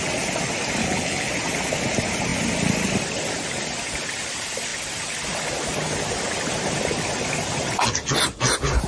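Steady rush of running water, like a small stream. About eight seconds in it gives way to a short sharp call and a quick run of clicks and rustles.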